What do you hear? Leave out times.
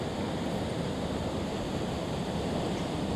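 Water rushing steadily out through a dam's spillway gates into the river below.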